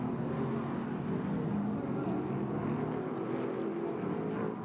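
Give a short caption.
Several BriscA F1 stock cars' V8 engines running together in a race, the engine notes rising and falling as the pack revs up, backs off and sweeps past. The sound is loud and unbroken.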